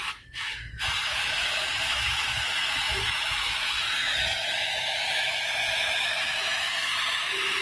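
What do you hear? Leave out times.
Pressurised spray nozzle hissing steadily as cleaner is sprayed over the engine bay to wash off leaked oil.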